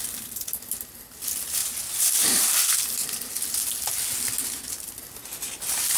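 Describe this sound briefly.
Footsteps crunching and rustling over dry leaves and grit on a tiled floor, in several irregular bursts.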